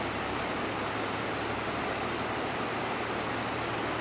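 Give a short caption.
Steady rushing of flowing water, an even hiss that does not let up.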